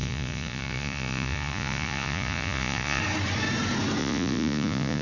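Old lowered Nissan Skyline sedans driving slowly out past the camera at low revs, their engines and exhausts making a steady deep note. One car pulls away, then a second comes alongside and its note grows stronger near the end.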